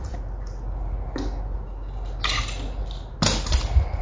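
Small plastic toy pieces being handled on a table: faint clicks and taps, then two short, louder rustles near the end.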